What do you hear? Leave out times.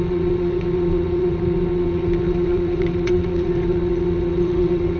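Steady cabin drone of a jet airliner taxiing, with a constant hum tone over an even rumble. A few faint clicks come through.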